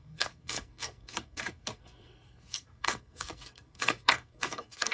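A deck of oracle cards being shuffled by hand: a string of irregular sharp clicks and snaps, a few a second, as the cards slap against each other.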